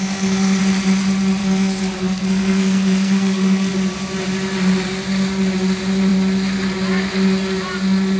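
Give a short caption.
Heavy diesel machinery at a concrete pour, a truck-mounted concrete pump and a mixer truck, running steadily under load: one constant engine drone with a high hiss over it.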